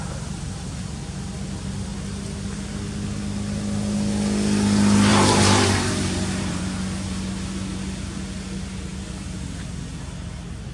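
A motor vehicle passing by: a steady engine hum that grows louder to a peak about five seconds in, then fades away.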